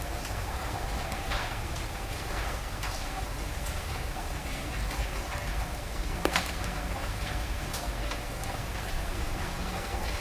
from/behind window, Mladinska, Maribor, Slovenia - night rain, june